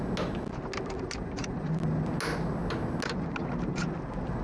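Socket wrench and extension clicking and ticking against metal as bolts on the exhaust manifold are worked. The clicks are irregular, with two sharper ones at the very start and about two and a half seconds in.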